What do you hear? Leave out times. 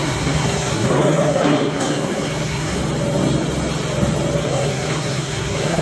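Hard-surface tile spinner tool running on a carpet-cleaning extraction machine's hoses: a steady drone of suction and spray as it is worked over the wet tile. A thin whistle comes and goes, with a few short knocks of the tool on the floor.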